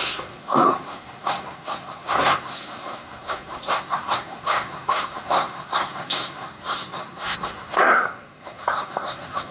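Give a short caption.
A fresh tomato being grated on a worn handheld metal grater into a bowl.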